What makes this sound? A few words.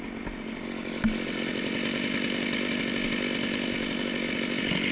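chainsaw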